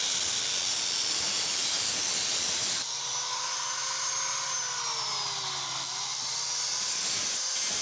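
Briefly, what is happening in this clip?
Electric angle grinder with an abrasive disc cutting and grinding a steel vise jaw plate. The motor whine sags in pitch as the disc bites into the metal and climbs back when it eases off, several times over.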